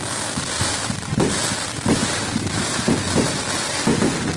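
Aerial fireworks bursting overhead: a quick run of bangs, about two a second, over steady crackling.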